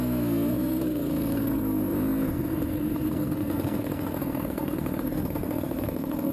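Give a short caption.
ATV engine running at low speed.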